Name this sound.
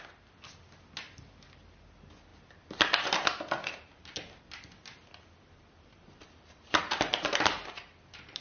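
playing cards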